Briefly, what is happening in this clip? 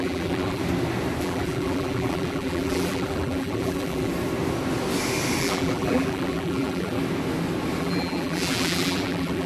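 Ganesh KSL-7612T CNC turning center running with its chuck spinning: a steady machine hum.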